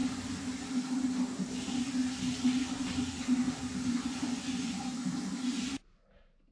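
Wind rushing over the microphone with a steady low hum under it, cutting off abruptly about six seconds in. After that come a few faint knocks and clicks.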